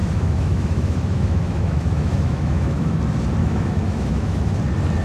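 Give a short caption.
Steady low rumble of a motorboat engine running under way, with wind buffeting the microphone and water noise.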